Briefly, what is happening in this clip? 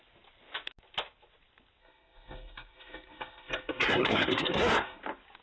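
Rustling and clattering from digging through a bin of toys and plastic bags, in three loud bursts with quieter stretches between.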